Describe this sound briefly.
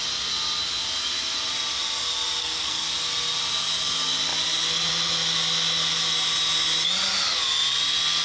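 The small electric motors of a SYMA S200 toy RC helicopter running in flight, a steady high whine with rotor buzz.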